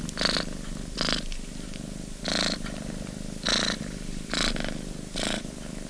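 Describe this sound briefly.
House cat purring steadily.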